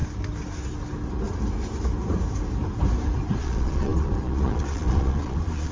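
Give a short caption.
Passenger train rolling slowly out of a station, heard from inside the carriage: a steady low rumble of wheels on track with scattered clicks and knocks.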